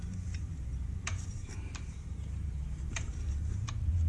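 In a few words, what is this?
scooter engine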